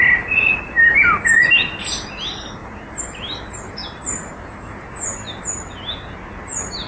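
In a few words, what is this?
birds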